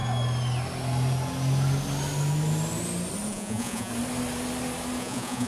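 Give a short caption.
Diesel pickup truck engine under full load pulling a sled.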